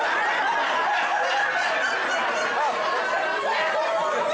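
Many people chattering and laughing at once, a steady hubbub of overlapping voices with snickers.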